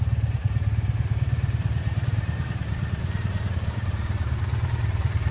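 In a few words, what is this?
motorcycle engine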